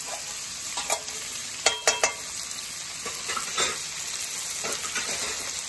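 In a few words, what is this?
frying food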